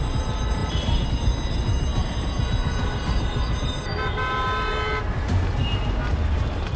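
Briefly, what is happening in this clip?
Busy city street traffic: a steady low rumble of vehicles with horns honking again and again, several short toots and a few longer blasts.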